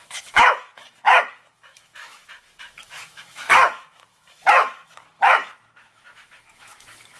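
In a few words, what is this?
dog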